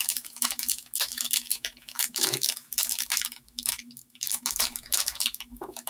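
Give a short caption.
Foil wrapper of a Pokémon TCG booster pack crinkling and tearing in short irregular bursts as it is pulled at and resists opening.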